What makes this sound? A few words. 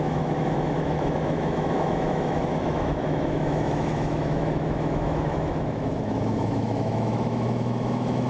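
car engine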